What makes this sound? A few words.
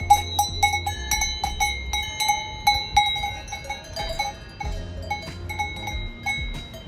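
cowbell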